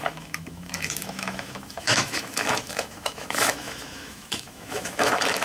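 A thin plastic parts bag being slit with a craft knife and then handled, crinkling and scratching in short irregular bursts with a few sharp clicks.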